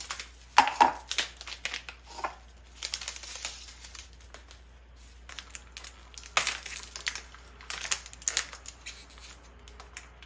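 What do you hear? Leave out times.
Scattered knocks, clicks and clatter of objects being handled over a steady low hum.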